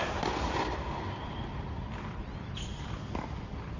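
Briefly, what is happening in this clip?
Tennis rally: racquets striking the ball, heard as a series of sharp pops.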